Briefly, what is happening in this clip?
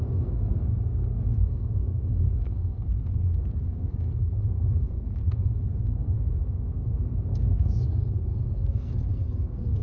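Steady low rumble of road and engine noise from a car cruising on a highway, heard from inside the cabin.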